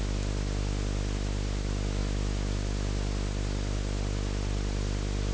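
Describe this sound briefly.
Steady electrical hum and hiss from a camcorder recording with its microphone unplugged.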